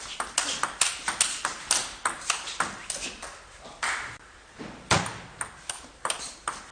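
Table tennis rally: the celluloid ball clicking sharply off the bats and the table in quick succession, with a brief pause a little past the middle before the hitting resumes.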